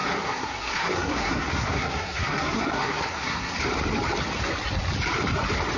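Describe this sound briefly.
Dragon boat paddle blade driven hard through still pool water in steady repeated strokes, each catch and pull churning and splashing the water in a regular surge.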